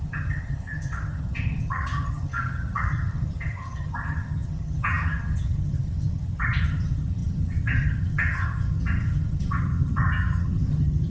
Netzow, Templin, Deutschland - night ambience, effluent, water dripping
village Netzow/ Uckermark at night, water dripping in an effluent, distant dog barking, a plane
(Sony PCM D50, Primo EM172)
Templin, Germany, 19 December